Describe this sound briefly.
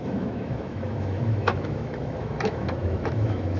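Scattered sharp plastic clicks and clacks as gel pens are handled and set into an acrylic display stand.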